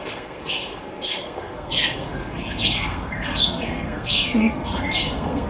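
A bird calling with short high chirps, repeating about twice a second.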